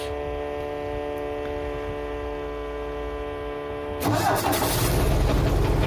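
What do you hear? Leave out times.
A steady electric hum.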